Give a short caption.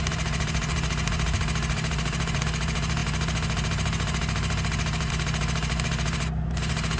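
Bobcat E32i mini excavator's diesel engine idling steadily, a constant low hum with a fast, even beat.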